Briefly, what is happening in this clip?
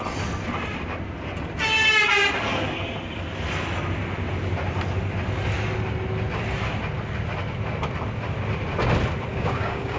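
Intercity bus engine running steadily under way, heard from inside the cabin as a continuous low rumble.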